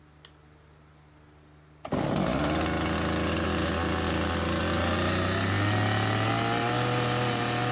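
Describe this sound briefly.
Husqvarna 445 two-stroke chainsaw: two pulls on the starter cord.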